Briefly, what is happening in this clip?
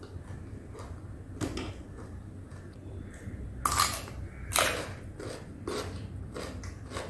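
Close-miked chewing with crisp crunches of raw greens.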